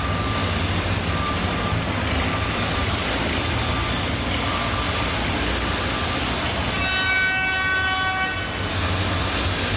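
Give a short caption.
A Case 700 pulling tractor's engine runs steadily at the sled.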